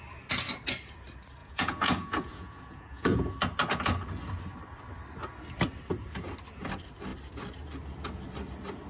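Irregular metallic clicks and clanks of a socket ratchet and extension on the front sway bar bracket bolts as they are loosened. The loudest clank comes a little over two and a half seconds in, with lighter ticks after.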